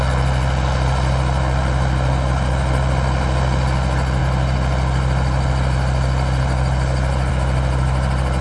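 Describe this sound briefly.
A heavy engine idling steadily, a deep, even hum that holds one pitch throughout.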